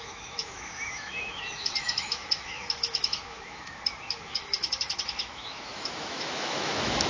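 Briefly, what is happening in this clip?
Songbirds singing, with many short chirps and trills overlapping.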